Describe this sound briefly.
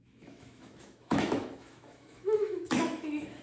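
Cardboard shipping box being torn open and handled.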